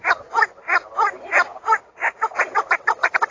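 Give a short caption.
Edited video soundtrack: a short squeaky 'meep' call repeated over and over, speeding up until the calls run together.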